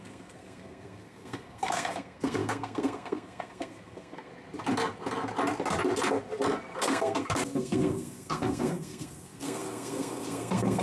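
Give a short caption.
Dishes washed by hand at a kitchen sink: ceramic plates, bowls and metal pots clinking and clattering against each other.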